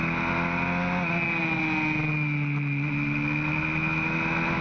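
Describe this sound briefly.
YCF 125cc four-stroke pit bike engine at hard throttle, heard from a camera mounted on the bike. The revs climb steadily and drop sharply at each upshift, about half a dozen times, and fall away into corners, with a steady high whine over the engine note.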